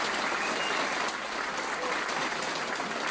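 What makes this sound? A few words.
applause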